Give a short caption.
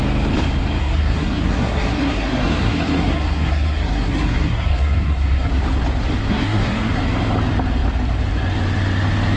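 Vehicle engine running on an off-road drive.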